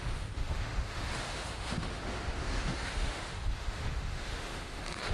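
Wind buffeting the microphone, a steady rushing noise with heavy low rumble, with one short sharp noise about four and a half seconds in.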